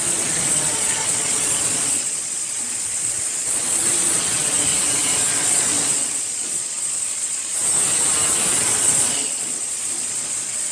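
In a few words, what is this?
angle grinder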